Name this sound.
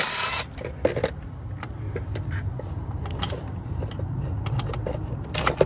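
cordless driver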